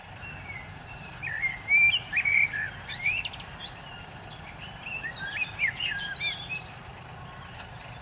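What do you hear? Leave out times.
Birds chirping.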